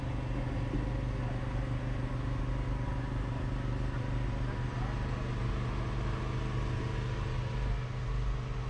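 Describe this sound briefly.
An engine running steadily at a constant speed: a continuous low drone with an even pitch.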